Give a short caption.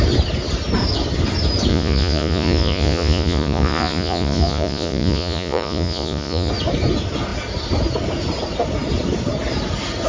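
Chickens in a yard.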